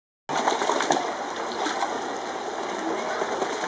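Ducks bathing in a small pond, their wings and bodies splashing the water, with scattered low calls from the flock. The sound cuts in abruptly about half a second in.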